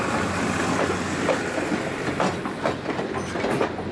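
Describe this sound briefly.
Steam-hauled passenger train of Southern Railway #154, an 1890 Schenectady steam locomotive, rolling past: a steady rumble with a long run of clicks from wheels over rail joints.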